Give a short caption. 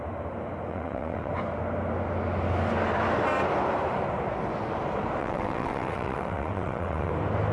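Heavy trucks passing on a road, their diesel engines rumbling and growing louder, with a vehicle horn tooting and two short sharp bursts of noise.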